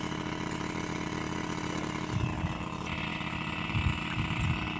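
An engine running at an even, steady speed, a constant hum with no change in pitch.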